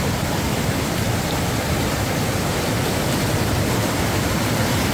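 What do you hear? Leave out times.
Steady rushing of running water, slowly growing louder.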